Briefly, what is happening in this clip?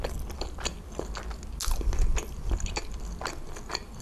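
Close-up mouth sounds of a person biting and chewing a shawarma wrap: crackly bites through the flatbread, with wet chewing clicks.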